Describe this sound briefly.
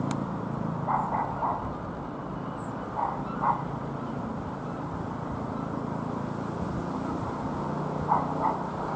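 Steady drone of a Reims Cessna F152's four-cylinder piston engine as the light aircraft flies past. Short calls from an animal break in a few times, in pairs.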